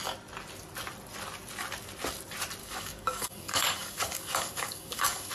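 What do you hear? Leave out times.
Fork stirring a wet batter of grated zucchini and carrot with egg and flour in a glass bowl: soft squelching and scraping.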